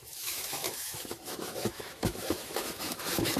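Cardboard shipping carton and its paper packing being handled: rustling and scraping of cardboard flaps and paper, with several sharp knocks and taps in the second half as the boxed item inside is lifted out.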